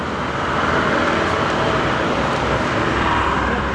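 Street traffic: the steady rush of a passing motor vehicle on the road, swelling about a second in and holding, with a low rumble underneath.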